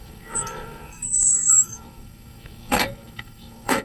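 Steady wind noise on the microphone, with a small bird chirping about a second in and two sharp clicks near the end.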